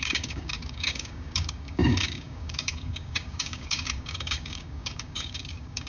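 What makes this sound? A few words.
vegetable peeler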